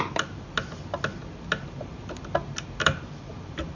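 About a dozen small, irregular clicks and ticks as wire ends are worked and fastened into the terminal block of a variable frequency drive.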